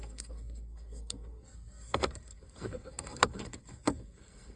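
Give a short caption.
Hands working wiring in a car dashboard's radio opening: scattered clicks and knocks of plastic harness plugs and cables being handled, over an uneven low rumble.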